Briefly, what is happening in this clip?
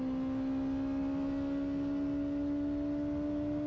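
Kawasaki ZX25R's 250 cc inline-four engine, heard from onboard under wind rush.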